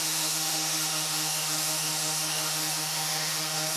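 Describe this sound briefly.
Dexter Power 230 W random orbital sander running steadily as it sands a log with an 80-grit disc: an even motor hum under the hiss of the abrasive on the wood.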